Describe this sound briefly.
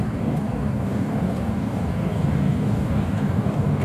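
Steady low rumble of city road traffic, with a few faint clicks over it.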